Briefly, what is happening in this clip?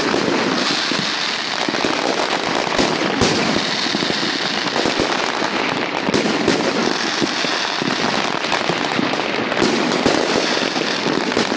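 Aerial fireworks display at full intensity: a dense, unbroken barrage of shells bursting, with many overlapping bangs in quick succession.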